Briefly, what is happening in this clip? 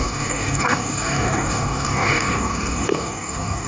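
Crickets chirping steadily, with a few sharp clicks over them.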